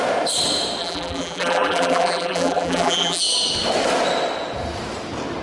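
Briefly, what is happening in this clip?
Racketball rally in a squash court: the hollow rubber ball smacking off the rackets.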